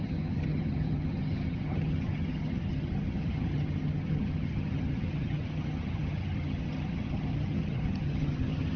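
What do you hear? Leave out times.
Steady rumble of an E6 series Shinkansen running at speed, heard from inside the passenger car, with a strong low hum.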